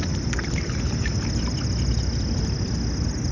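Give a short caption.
Mute swans feeding at the water's surface: small splashes, drips and bill clicks as they dip their heads under.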